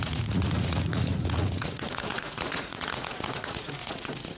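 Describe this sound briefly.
Fireworks set on a burning effigy going off without a break: a dense, continuous crackling with many sharp pops from fountains, roman candles and small aerial bursts.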